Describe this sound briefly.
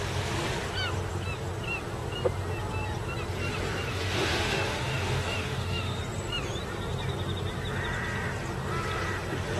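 Wild birds calling across open water: scattered short calls.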